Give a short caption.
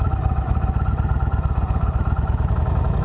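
Motorcycle engine running steadily while riding, with pitch rising and falling as the speed changes, over road and wind noise.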